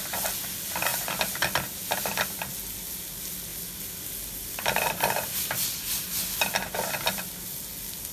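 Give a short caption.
Chopped onions and whole spices sizzling in hot oil in a nonstick frying pan, browning.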